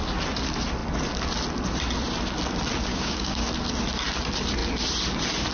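Gloved hands rolling and pressing gimbap on a wooden cutting board. The nitrile gloves and the dried seaweed sheet rustle and crinkle softly, with a few light clicks and brighter rustles about four and five seconds in.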